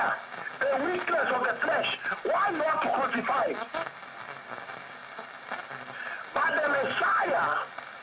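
Speech only: a man preaching into a microphone, in two stretches with a pause of a couple of seconds between them.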